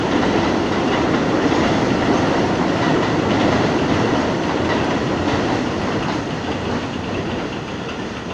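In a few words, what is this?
subway train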